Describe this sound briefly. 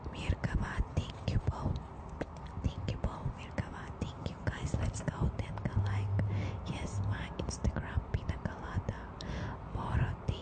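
ASMR whispering close to a microphone, with many short, sharp mouth clicks and lip smacks throughout.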